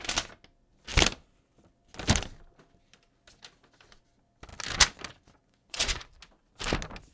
Sound effects > Objects / House appliances
Me flicking out a piece of paper as if to straighten it up Recorded using the microphone on my Valve index